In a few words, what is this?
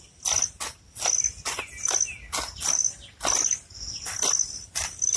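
insect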